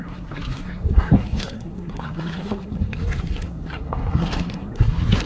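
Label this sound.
kayak paddle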